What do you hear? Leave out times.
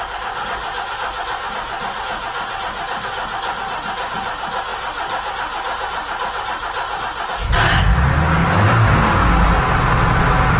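BMW 2000 Neue Klasse four-cylinder engine started after long storage.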